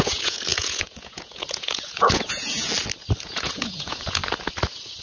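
Handling noise from a handheld phone: fingers rubbing and knocking on the phone, making irregular clicks and crinkling, with one sharper knock about two seconds in.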